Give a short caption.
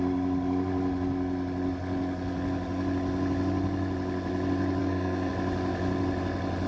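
Hamann BMW M6 with an Akrapovic exhaust starting up loudly.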